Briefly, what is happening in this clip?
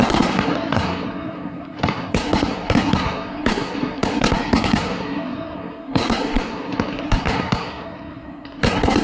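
Aerial fireworks display.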